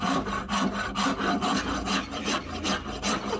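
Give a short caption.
Hand filing of a rosewood axe handle.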